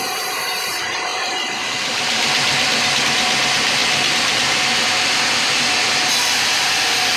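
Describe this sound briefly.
Sawmill band saw running with a steady whine.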